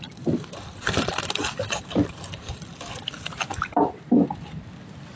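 Irregular knocks and splashes of a small caught fish being handled at a boat's side and put into a mesh net bag in the water. The loudest knocks come at the very start and twice about three and a half seconds in.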